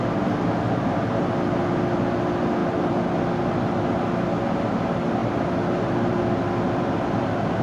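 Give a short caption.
MTR M-Train pulling to a stop at a station platform.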